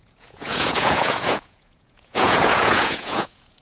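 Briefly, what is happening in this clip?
Sliding on snow, repeated.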